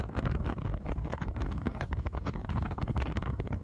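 Rigid inflatable motorboat under way, heard as a steady low rumble with wind buffeting the microphone throughout.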